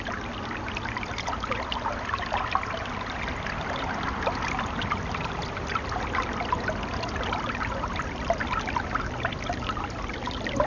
In the rice fields, Traffic Sound, The sound of water, Streams waterway, Very hot weather
Zoom H2n MS+ XY
Taitung County, Taiwan